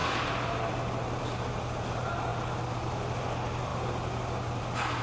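Steady low hum filling an indoor roller hockey rink, with a sharp clack of stick-and-ball play just after the start and another about five seconds in.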